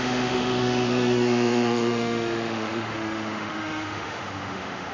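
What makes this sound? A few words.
truck engine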